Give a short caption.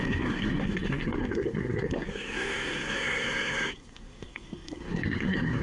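A scuba diver breathing through a regulator underwater.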